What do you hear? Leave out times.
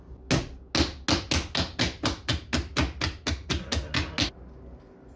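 Hands slapping and patting a lump of clay down onto a pottery wheel bat.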